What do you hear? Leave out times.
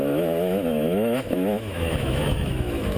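KTM 150 XC two-stroke single-cylinder dirt bike engine revving up and down repeatedly as the throttle is opened and closed in short bursts.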